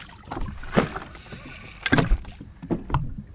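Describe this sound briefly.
Fishing reel and boat sounds while a large smallmouth bass is played beside the boat on a hard-bent rod: scattered knocks and clicks and water lapping at the hull.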